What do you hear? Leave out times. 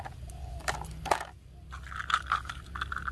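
Rustling and crunching in dry leaves and grass, with a few sharp clicks and knocks as hard plastic toy train track pieces are picked up and dropped into a plastic basket.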